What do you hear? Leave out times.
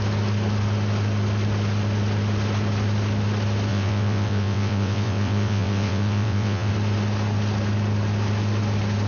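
Motorboat engine running at a steady, unchanging speed, a loud low drone, under a constant rushing hiss of wind and water while the boat is under way.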